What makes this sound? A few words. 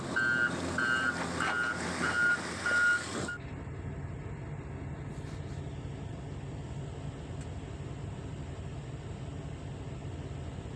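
heavy machinery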